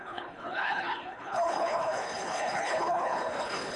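Crowd of many people talking and calling out at once, an overlapping chatter of voices; the sound changes abruptly about one and a half seconds in.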